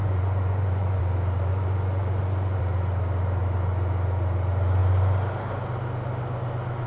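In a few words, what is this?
diesel train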